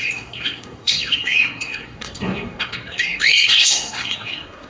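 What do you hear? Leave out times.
Budgerigars chattering: a steady run of short high chirps and squawks.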